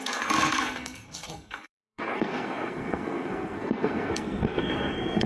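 Firecrackers going off in a series of about five sharp bangs at irregular intervals over a steady noisy background. A brief high whistle comes just before the last bang.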